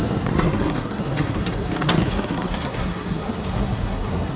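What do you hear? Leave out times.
Steady background noise of a busy airport terminal hall.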